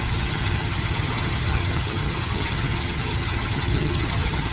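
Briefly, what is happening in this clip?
Steady rush and splash of a small garden waterfall falling over rocks into a pond, over a low rumble.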